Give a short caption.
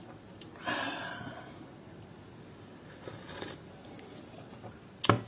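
A glass tea cup handled on a wooden tray.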